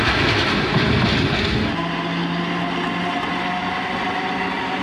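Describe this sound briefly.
A vintage metre-gauge electric train passing close by, its traction motors giving a slowly rising whine over wheel and running noise as it gathers speed.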